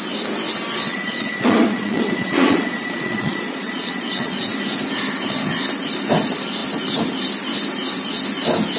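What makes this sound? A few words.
animal chirp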